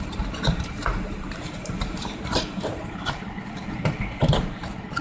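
A small cardboard parts box being opened by hand: scattered light clicks, taps and knocks of the flaps and fingers, a louder knock about four and a half seconds in, over a faint low hum.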